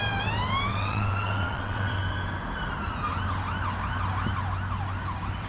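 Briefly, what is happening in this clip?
Police car siren passing.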